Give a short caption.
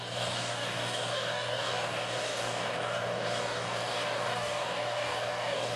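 Allis-Chalmers 4W-305 four-wheel-drive tractor's diesel engine pulling a disk harrow under steady load, a deep even drone that grows louder as the tractor comes closer.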